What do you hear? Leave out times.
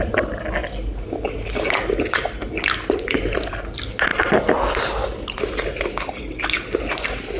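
Close-miked eating by hand.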